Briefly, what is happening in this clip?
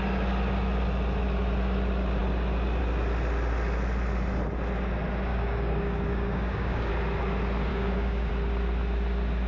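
Skid steer's engine running steadily with a deep rumble and a steady droning hum whose pitch shifts slightly now and then.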